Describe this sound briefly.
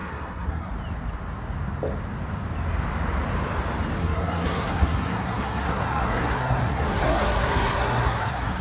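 Road traffic noise, swelling and fading as vehicles pass.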